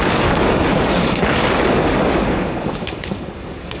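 Thunderclap at the start, then a long rumble that fades over about three seconds. A few sharp taps near the end, like the first big raindrops hitting dry dirt.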